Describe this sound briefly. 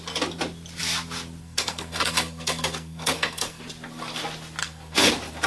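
Irregular clicks, taps and light knocks of aluminium sheet-metal parts and hand tools being handled and fitted on a light-aircraft horizontal stabilizer.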